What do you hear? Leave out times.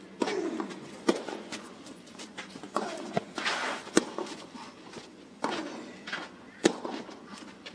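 Tennis rally on a clay court.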